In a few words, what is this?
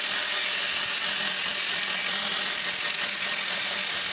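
angle grinder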